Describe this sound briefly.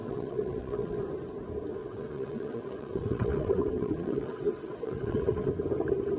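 Underwater noise heard through a diving camera.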